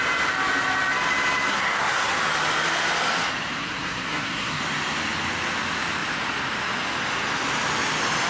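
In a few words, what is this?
siren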